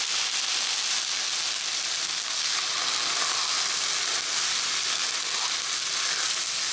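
Crushed tomatoes and browned onions sizzling steadily in hot sesame oil in a frying pan, stirred with a spatula. The hiss cuts off abruptly at the very end.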